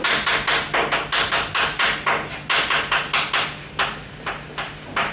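Chalk tapping and scraping on a chalkboard as kanji are written stroke by stroke: a quick run of sharp clicks, about five a second, with a short pause about four seconds in before the clicks resume.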